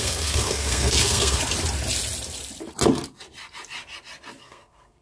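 Tap water running into a stainless steel sink over a gutted fish being rinsed, stopping about three seconds in with one sharp knock. Then faint light taps of a knife cutting fish on a wooden board.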